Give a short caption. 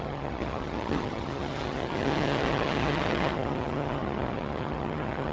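Surf washing over a rocky shoreline, with wind buffeting the microphone.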